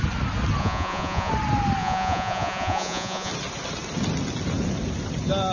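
An emergency vehicle's siren winding down, one tone falling slowly in pitch over a heavy low rumble of storm noise. It stops suddenly about three seconds in and gives way to steady heavy rain.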